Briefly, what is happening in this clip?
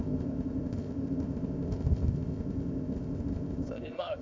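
Steady drone of a car's engine and tyres heard from inside the cabin while driving at an even speed, with a constant low hum running throughout.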